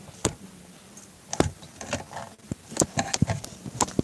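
Handling noise from a phone: a few sharp, separate clicks and taps at uneven intervals, the loudest about three and four seconds in.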